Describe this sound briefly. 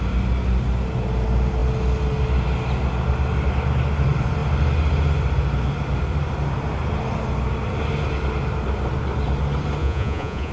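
Hitachi hydraulic excavator's diesel engine running under load as the boom and bucket work: a steady low drone that swells and eases, with a higher steady whine that comes and goes.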